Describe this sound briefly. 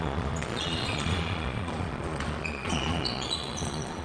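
A basketball bouncing on an indoor court.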